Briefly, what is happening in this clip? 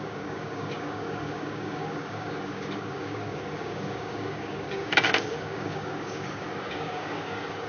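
Small metallic clicks and taps of a hand setting tool against a gold ring set with small diamonds, over a steady low hum.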